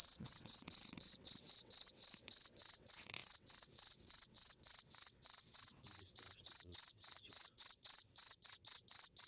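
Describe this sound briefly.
Field cricket singing close by.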